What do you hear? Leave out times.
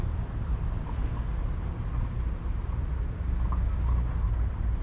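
A steady low rumble of background noise, with a few faint short sounds higher up.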